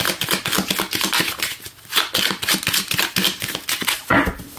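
A deck of Lenormand cards being shuffled by hand: a steady run of quick, irregular flicks and clicks, with one louder knock a little over four seconds in.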